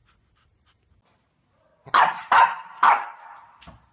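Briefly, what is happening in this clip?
Shih Tzu barking.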